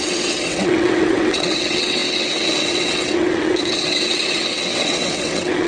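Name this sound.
wood lathe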